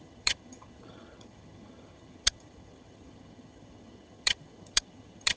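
Computer mouse button clicking about six times at irregular intervals, three of them close together near the end, over a faint steady hiss.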